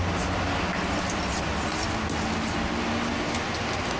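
Light metallic jingling and small clicks of a horse's tack, from buckles and bit, as the rider works down at the horse's legs, over a steady low hum.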